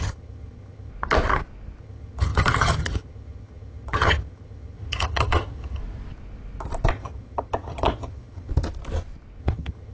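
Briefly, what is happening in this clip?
Hands handling a prototype tonearm and a DJ controller.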